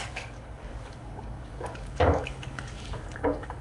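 Jindo dog eating a grilled fish off a plate: a few separate bites and mouth sounds, the loudest about halfway through.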